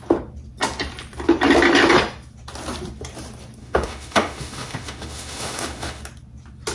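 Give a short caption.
Irregular rustling and crinkling of plastic-wrapped food, with knocks and clatter, as lunches are packed into soft insulated lunch bags.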